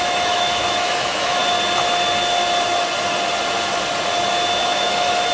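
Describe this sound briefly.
Small electric hand mixer running steadily on a raised speed setting, its beaters whipping a matcha, sugar and hot-water mix into dalgona foam in a glass. The motor makes an even whine over a whirring hiss.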